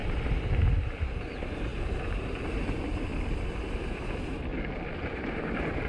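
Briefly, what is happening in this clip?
Mountain bike riding down a dirt trail.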